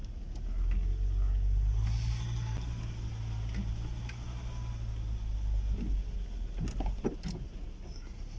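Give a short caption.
Car running at low speed on a rough dirt track, heard from inside the cabin: a steady low rumble of engine and tyres.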